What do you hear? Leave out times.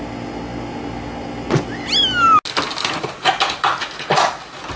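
A cat's short call falling in pitch.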